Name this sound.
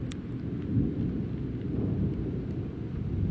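thunder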